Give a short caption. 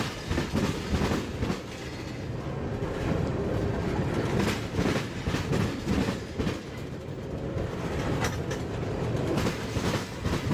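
Freight train of tank cars rolling past at a railroad crossing.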